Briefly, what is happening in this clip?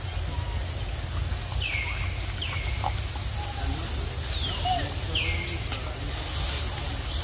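Outdoor ambience: a steady low rumble and high hiss.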